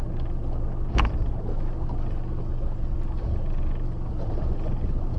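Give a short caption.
Boat engine running steadily at low speed, a constant low hum.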